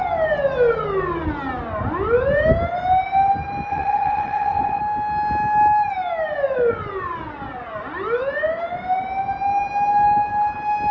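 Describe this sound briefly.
Vehicle siren wailing loudly in a slow repeating cycle.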